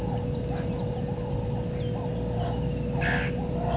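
Wild birds calling around the waterhole in a rapid run of short chirps, with one louder call about three seconds in. A steady hum runs underneath.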